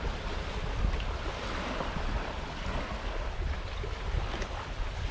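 Steady wind buffeting the microphone: a continuous low rumble under a hiss of breeze.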